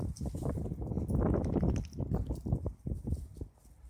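A dog growling and scuffling in a shrub bed as it attacks something on the ground: an irregular run of low rumbles and knocks that dies down near the end.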